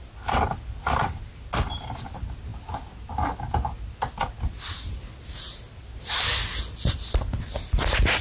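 Scattered light clicks and knocks of plastic Lego pieces being handled and turned by hand, with a few sharper knocks standing out.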